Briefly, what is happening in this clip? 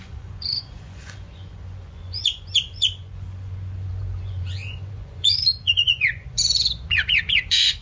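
Asian pied myna singing.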